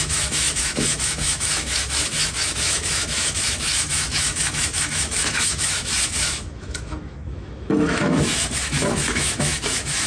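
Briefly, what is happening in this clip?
Hand scuff-sanding the old finish on a wooden drawer front with a sanding sponge.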